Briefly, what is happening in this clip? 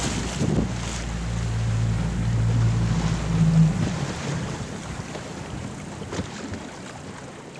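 Small boat's engine running steadily under way, with wind buffeting the microphone and water rushing past the hull.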